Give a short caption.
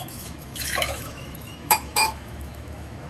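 Water poured from a glass into a hot steel pot of roasted broken wheat and vegetables.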